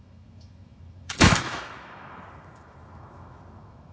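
A black-powder flintlock longrifle fires one shot about one and a half seconds in. A short snap comes just before the main report, and the report's tail dies away over about a second.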